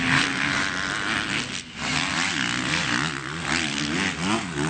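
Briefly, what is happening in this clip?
Several motocross dirt bikes racing on a track, their engines revving up and down through the gears in rising and falling waves.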